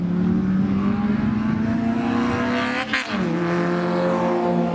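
Two hatchback race cars making a drag run, their engines at full throttle. About three seconds in, the engine note drops sharply as a car passes by.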